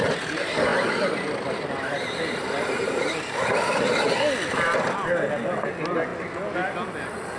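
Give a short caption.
Losi LMT radio-controlled monster trucks racing, their electric motors whining up and down in pitch.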